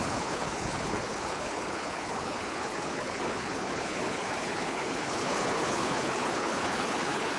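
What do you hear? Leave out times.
Ocean surf.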